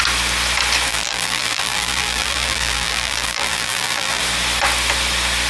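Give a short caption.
About a dozen light, sharp clicks at irregular intervals over a steady low hum.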